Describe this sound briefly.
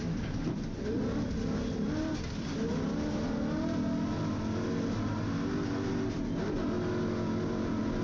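A race car's engine heard from inside the cabin, revving hard and dropping back again and again as it shifts gears and lifts for corners during a lap.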